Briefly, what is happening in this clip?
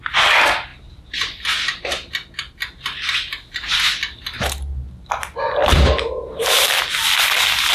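A chef's knife cutting a baked sheet of shredded potato along a steel ruler on a wooden board: repeated crisp rubbing and crunching strokes.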